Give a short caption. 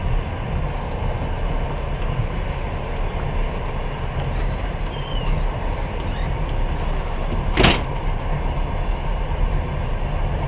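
Passenger train running, a steady rumble of wheels on rails heard from inside the carriage.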